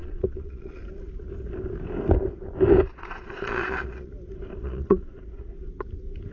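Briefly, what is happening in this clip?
Underwater sound picked up by a submerged camera: a steady hum runs under scattered clicks and knocks, with several short bursts of rushing water noise.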